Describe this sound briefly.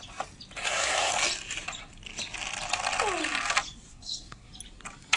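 Plastic toy car rolling along a rough board and concrete, its wheels and toy mechanism giving a rattling, scratchy whirr.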